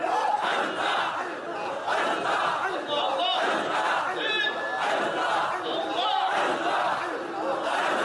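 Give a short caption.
A large group of men chanting loudly and rhythmically together in Sufi dhikr, many voices overlapping in a steady, pulsing chorus.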